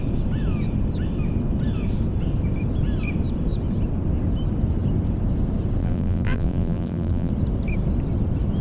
Soundscapes > Nature
birds by the bay - los osos - 01.02.24
Birds chatter and flutter. Los Osos, California Recorded with Zoom H6 xy mic or ms I don't remember which